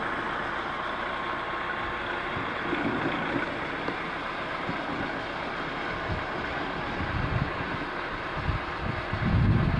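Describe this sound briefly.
Tractor engine running steadily while its front loader lifts a round hay bale.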